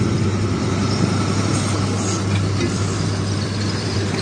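A vehicle engine running steadily, a constant low drone that neither rises nor falls.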